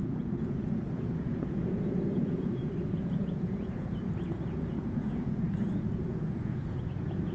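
Steady low outdoor rumble, with faint short high chirps of small birds scattered through the middle.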